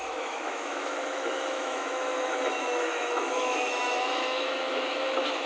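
JCB JS140 excavator's diesel engine running steadily with a faint steady hum while the machine swings a bucket of mud over a dump truck. The sound is thin, without any deep rumble.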